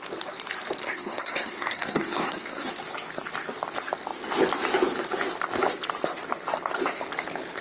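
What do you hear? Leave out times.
Puppies eating mushy food from a plastic tub: continual chewing and biting with many small, irregular clicks.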